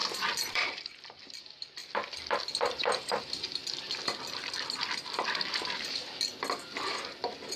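Metal spoon stirring thick, wet saag mixed with maize flour in a steel pot, scraping and clinking against the pot in irregular strokes, with a sharp knock about half a second in. A steady hiss runs underneath.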